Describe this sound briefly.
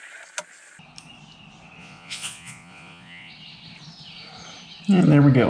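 Hand wire stripper/crimper clicking and snipping on small-gauge wire, a string of sharp separate clicks as the old connector is cut off and insulated crimp terminals are pressed on, with light rattling of small parts on the bench.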